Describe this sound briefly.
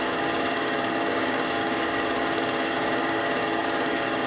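Film projector running: a steady mechanical whirr and clatter of the motor and film transport, unchanging throughout.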